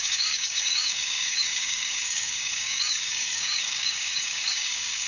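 Power drill fitted with a round sanding pad, spinning against a teak wood handle: a high-pitched whine that wavers up and down in pitch as the pad is pressed on the wood, over a steady hiss of sanding.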